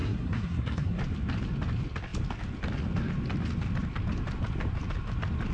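Running footsteps on a wet paved path: a quick, even patter of several steps a second from two runners in stride. A heavy rumble of wind on the microphone runs underneath.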